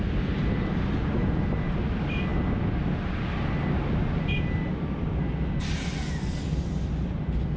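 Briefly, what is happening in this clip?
Heavy diesel engines of a SANY SY500 excavator and dump trucks running under load.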